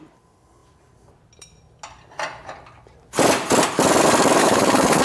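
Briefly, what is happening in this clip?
Impact wrench with a 21 mm socket hammering on the lower control arm bolt of a Jeep Wrangler JK's axle, working the bolt loose.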